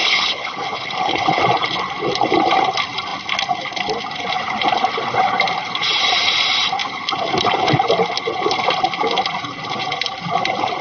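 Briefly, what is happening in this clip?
Scuba diver breathing through a regulator underwater.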